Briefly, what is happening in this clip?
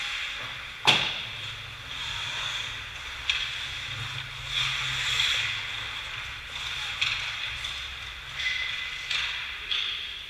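Ice hockey skates scraping and carving on the ice in repeated swishes, with a few stick-and-puck clacks.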